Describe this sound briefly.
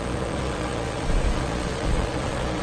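A steady mechanical background hum.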